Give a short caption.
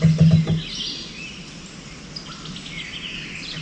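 Birds chirping and calling from the trees over quiet outdoor ambience.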